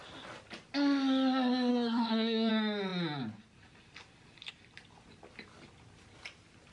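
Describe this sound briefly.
A man chewing a mouthful of curry-soaked naan.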